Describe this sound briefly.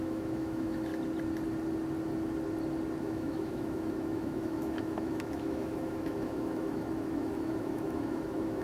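A steady machine hum, slowly growing a little louder, with a few faint clicks.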